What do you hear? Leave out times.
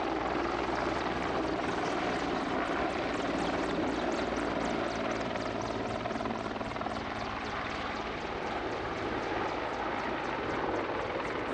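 Mil Mi-24 attack helicopter in display flight: its twin turboshaft engines and five-bladed main rotor give a loud, steady rush with a rapid rhythmic blade chop.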